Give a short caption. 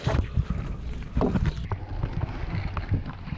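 Scattered knocks and scuffs on wooden dock boards as a landing net holding a common snapping turtle is handled and the turtle crawls over the planks.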